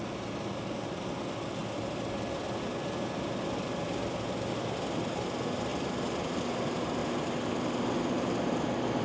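Fendt IDEAL 7 combine harvesting soybeans: a steady drone of engine and threshing machinery that grows gradually louder as it approaches.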